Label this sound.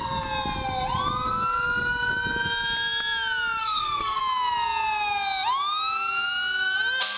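fire truck siren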